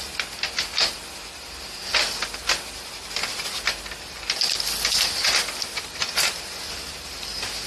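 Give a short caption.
Coloured pencil tip tapping and scratching on paper in short, quick strokes: irregular sharp clicks, some coming in quick runs.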